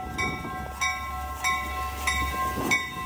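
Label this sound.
crossing bell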